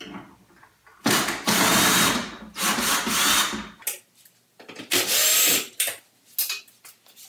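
Cordless drill/driver running in two bursts, backing out the screws that hold a built-in microwave's trim: a long run of about two and a half seconds starting near one and a half seconds in, then a shorter one of about a second, with a few light knocks in between.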